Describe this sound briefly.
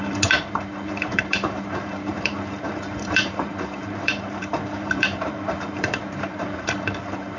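Grundig GWM4762WE20 front-loading washing machine tumbling a wet load: the drum motor hums steadily.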